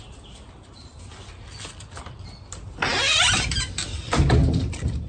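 A brief rustle about three seconds in, then a few low bumps, over a quiet background.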